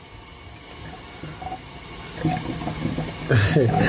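Kitchen tap running steadily, its water splashing onto raw chicken pieces in a stainless steel steamer basket in the sink.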